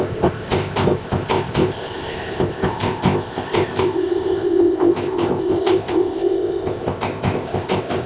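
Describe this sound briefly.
JR 209 series electric multiple unit accelerating away and running past, with wheels clicking over the rail joints faster as it gathers speed and the traction motors whining upward in pitch.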